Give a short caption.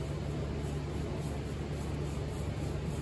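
Steady hum of a running motor with an even rush of air, like a fan or blower, unchanging throughout.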